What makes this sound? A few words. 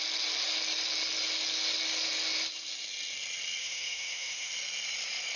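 angle grinder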